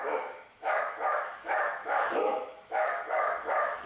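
Pet dog barking over and over, about two to three barks a second.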